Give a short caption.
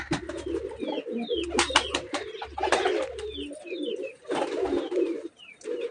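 A flock of domestic pigeons cooing continuously, many birds overlapping, with short bursts of clattering now and then.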